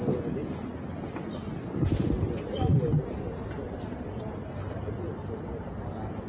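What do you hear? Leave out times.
Steady high-pitched drone of a chorus of insects shrilling without pause.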